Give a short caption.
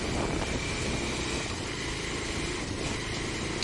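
Motorcycle engine running steadily while riding at road speed, with wind rushing over the microphone.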